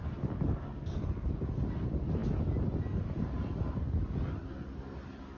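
Wind buffeting a phone's microphone: a loud, fluttering low rumble.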